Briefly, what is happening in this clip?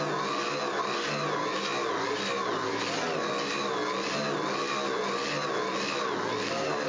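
Handheld power sander with a stripping disc, running continuously against a steel car fender to strip old primer and filler down to bare metal. Its pitch wavers a little as it is pressed and moved over the panel.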